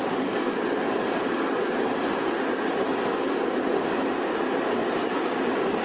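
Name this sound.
train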